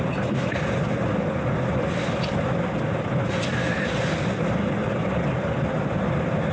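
Steady background hum and hiss with a faint steady tone, and a couple of faint clicks just under half a second in.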